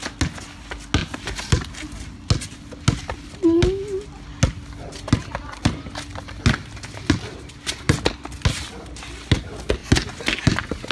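Basketball dribbled on a paved driveway: a steady run of bounces, about one and a half a second, coming slightly faster near the end.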